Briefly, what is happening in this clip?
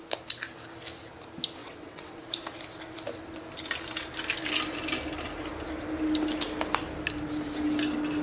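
Close-up eating sounds: noodles and shredded green papaya salad slurped and chewed, with many small sharp clicks from chopsticks and mouth noises.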